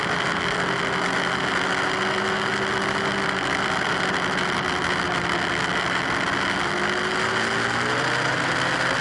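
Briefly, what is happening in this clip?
Snowmobile engine running under way.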